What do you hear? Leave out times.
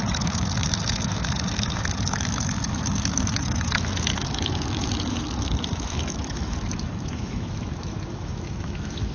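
Thin stream of water trickling out of a hole drilled in the side of a self-watering planter, draining standing water left in it by heavy rain.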